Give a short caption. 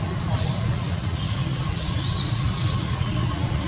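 Forest background of high-pitched insect and bird chirping over a steady low rumble.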